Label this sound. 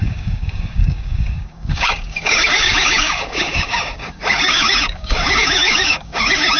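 fishing reel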